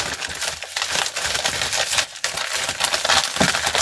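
White paper packaging crinkling and rustling as it is handled and folded, with irregular crackles and small sharp snaps.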